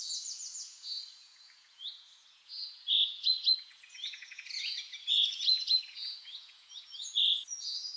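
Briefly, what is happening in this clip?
Birdsong.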